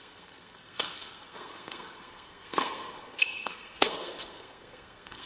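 Tennis ball struck by rackets in a rally on a hard court: the serve about a second in, the return a little under two seconds later, and another hit at about four seconds. Each is a sharp single pop, with a short high squeak in between.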